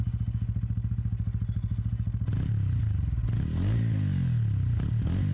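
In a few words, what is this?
motorcycle engine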